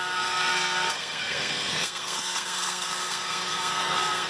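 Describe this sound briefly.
Robotic arc welding on steel rotor plates.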